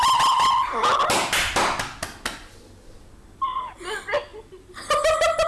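Young women laughing and giggling in surprise, opening with a high-pitched squeal about a second long, then breathy laughter and more giggling near the end.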